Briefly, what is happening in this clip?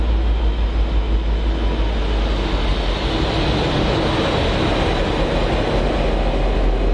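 V/Line N class diesel-electric locomotive and passenger carriages rumbling past at a station, with a steady, loud diesel engine drone.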